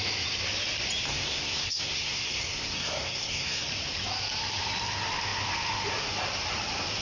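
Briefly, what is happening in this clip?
Nature ambience soundtrack: scattered short bird chirps.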